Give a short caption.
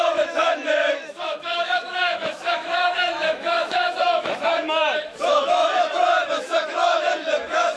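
A line of men chanting loudly together in unison, their voices rising and falling in a repeated phrase. Short sharp beats run through the chant.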